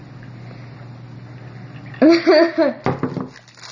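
A girl laughs briefly about two seconds in, then a few knocks follow as a water bottle is set down on a wooden table.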